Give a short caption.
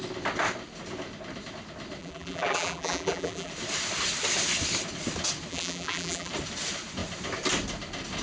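About a dozen irregular knocks and clunks scattered over a steady low hiss, with no boat engine running: the engine has stalled after being given throttle.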